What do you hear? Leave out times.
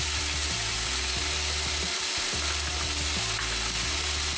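Chicken breasts sizzling steadily as they fry in a hot skillet.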